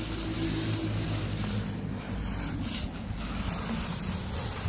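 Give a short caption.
Water hissing steadily from a garden hose spray nozzle.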